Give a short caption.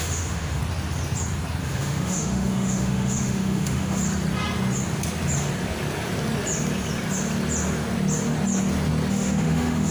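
A small bird chirping over and over, short high chirps that often come in pairs, over the steady low rush of a flooded stream's flowing water.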